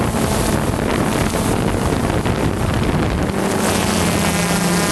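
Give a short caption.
DJI Phantom quadcopter's four electric motors and propellers humming steadily, picked up by the camera slung beneath it, mixed with wind rushing over the microphone.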